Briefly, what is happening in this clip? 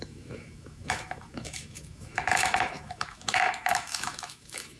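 Food packaging crinkling and rustling in a few short bursts.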